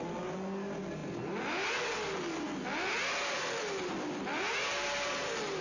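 Kawasaki ZX25R's inline-four engine being revved. It holds steady at first, then its pitch sweeps up and down in about three long rises and falls.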